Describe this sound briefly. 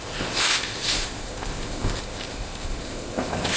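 Food sizzling in a frying pan of bacon, onion and mushrooms as milk is poured in and the sauce cooks.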